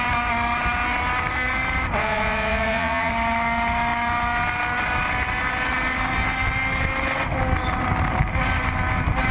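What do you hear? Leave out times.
Race car engine recorded onboard at full throttle, its pitch climbing through each gear and dropping sharply at each upshift.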